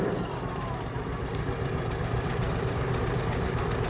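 John Deere two-cylinder tractor engine running slowly and steadily as the tractor inches along a tilting balance-beam ramp. A brief louder knock comes right at the start.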